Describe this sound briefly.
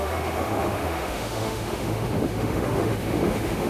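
Ocean surf washing in at the shoreline, a steady loud rush, with wind buffeting the microphone.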